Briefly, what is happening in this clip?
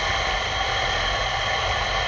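KTM 390 Adventure X's single-cylinder engine running at steady cruising throttle in third gear, over wind and road noise.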